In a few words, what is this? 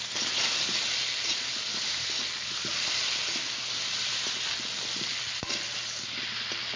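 frying food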